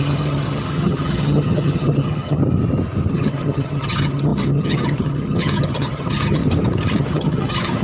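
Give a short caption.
Street noise heard while riding a bicycle: passing motor traffic runs along throughout, with frequent rattling clicks from the bicycle's front end over the road.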